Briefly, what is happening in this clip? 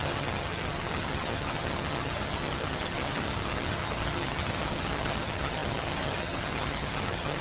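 Steady, even hiss of background noise, with a faint tap or two.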